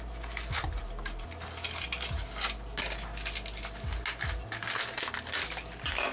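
Cardboard blind box being torn open and a small hard-plastic toy pet carrier handled and pried open: irregular clicks, snaps and crinkles of cardboard and plastic, sharpest about four seconds in and near the end.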